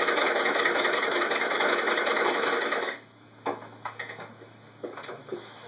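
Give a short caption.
Antique Howe Model B treadle sewing machine stitching through fabric.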